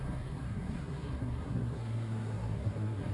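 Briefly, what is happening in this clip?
Road traffic passing.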